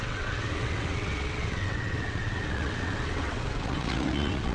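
Adventure motorcycle running steadily along a dirt trail, heard from an onboard camera as a heavy, even low rumble with a faint wavering whine above it.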